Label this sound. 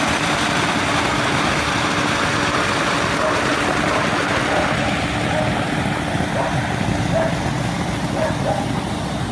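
pool waterfall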